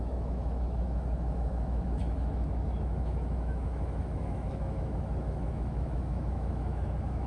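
Steady, deep rumble of a large car carrier's engines and propellers as the ship gets under way.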